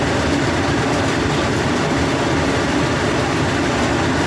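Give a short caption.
A steady, even rushing hum, like a fan running, with no breaks or changes.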